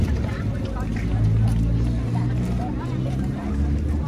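Low, steady engine drone of a moored passenger ferry, with faint chatter from people walking by.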